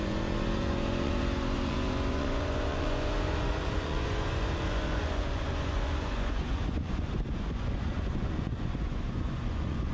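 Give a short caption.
2019 Honda Africa Twin DCT's 998 cc parallel-twin engine and exhaust on the move.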